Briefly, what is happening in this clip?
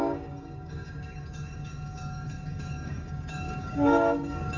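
Train horn sounding a chord of several tones in a long, a short and a long blast, finishing the long-long-short-long grade-crossing signal, over the steady low rumble of the train.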